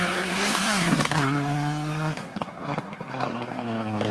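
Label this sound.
rally car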